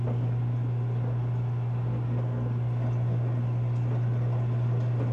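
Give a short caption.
Electrolux EFLS527UIW front-load washer tumbling a wet moving blanket in a wash phase.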